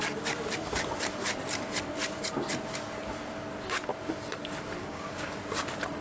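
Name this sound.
knife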